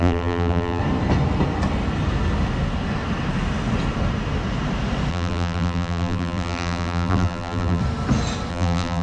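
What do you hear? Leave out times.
A Hakodate city streetcar pulling into a street stop alongside, its wheels running on the rails. After a cut, a steady hum with several held tones and rail noise from inside the moving streetcar.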